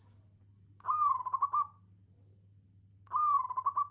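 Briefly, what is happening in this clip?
Zebra dove (perkutut) singing.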